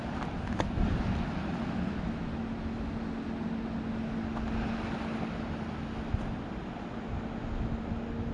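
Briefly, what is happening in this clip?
A car approaching on the road.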